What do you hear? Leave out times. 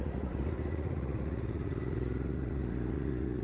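Ducati Hypermotard 950's L-twin engine running on the road.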